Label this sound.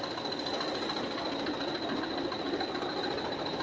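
diesel locomotive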